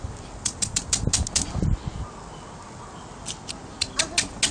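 A long knife cutting along a fish's rib cage, its blade ticking over the bones in two quick runs of sharp clicks, each lasting about a second and a half.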